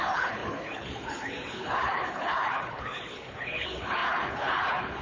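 A large crowd in a street shouting together, rising in three loud swells about two seconds apart, like a chant repeated.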